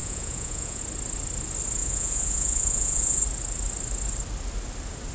Vilkijos apylinkių seniūnija, Litouwen - Cicadas
Cicadas in a apple tree orchard.
Lithuania, 23 August 2015